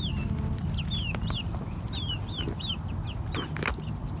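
Chickens calling in short, high, falling chirps, several a second, with one sharp knock just before the end.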